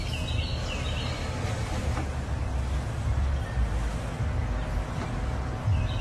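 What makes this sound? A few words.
bird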